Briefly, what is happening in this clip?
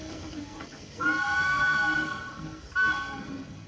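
Small 1911 0-4-0 steam locomotive sounding its steam whistle.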